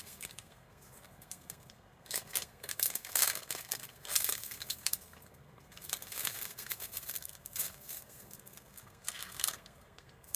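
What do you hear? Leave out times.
Irregular bursts of rustling, crinkling and small clicks and taps from things being handled at close range.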